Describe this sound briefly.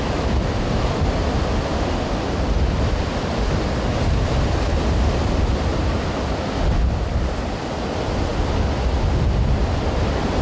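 Ocean surf breaking and washing up a sandy beach, a steady rushing noise, with wind buffeting the microphone in uneven low gusts.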